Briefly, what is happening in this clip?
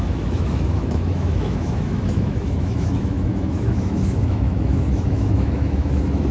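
Boat engine running on the water with a steady low rumble and a faint hum.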